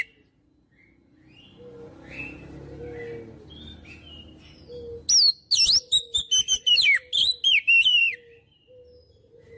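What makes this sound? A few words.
magpie-robin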